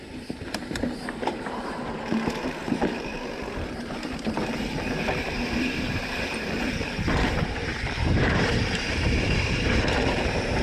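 Electric mountain bike riding along a sandy dirt singletrack: tyres rolling, the bike rattling and clicking over bumps, and wind rumbling on the handlebar-mounted microphone. It grows louder through the ride, with a sharp knock about six and a half seconds in and heavier rumble after it.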